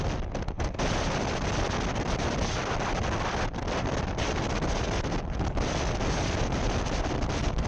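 Wind buffeting the microphone over the steady running noise of a moving passenger train.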